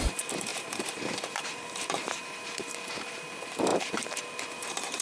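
A few faint, scattered clicks and taps of jumper wires being pressed into a solderless breadboard, over a faint steady hiss with a thin steady tone.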